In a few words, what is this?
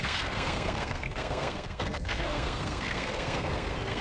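wind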